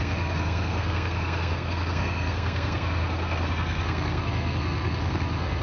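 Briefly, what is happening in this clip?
A Mekong river cruise boat's engine running steadily underway, a constant low drone, with water rushing along the hull.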